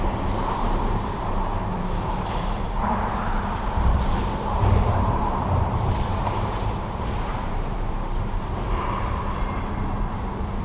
The church of Saint Jacob
The church of saint Jakob between Old Town Square and Náměstí Republiky in Malá Štupartská street, behind Ungelt. At the entrance is hanging human hand, referring to the old legend about the thief, who wanted to steal a statue of Maria. Holy Mother grasped his hand and didnt relese him untill the guards came in the moring.Another story connected to the church is about certain Jan z Mitrovic who was burried alive and the thirds goes about the famous hero Jan Tleskač from the book for boys by Jaroslav Folglar Stínadla se bouří.